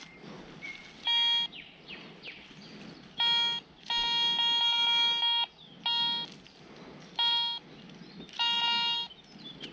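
Garrett ACE 400i metal detector beeping about six times at one steady pitch as the clump of dug-up earth is passed over its search coil, the longest beep about four seconds in and pulsing. The beeps are its target signal: the metal object is in the clump.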